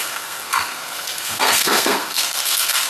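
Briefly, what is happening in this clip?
A small box and its packaging being handled and opened: irregular rustling, scraping and clicking, in bursts of varying length.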